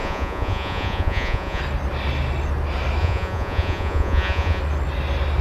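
Low wind rumble on the microphone, with short raspy sounds repeating about twice a second.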